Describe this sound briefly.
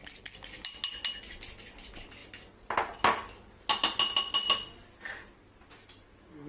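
A metal fork whisking egg-and-flour batter in a glass bowl.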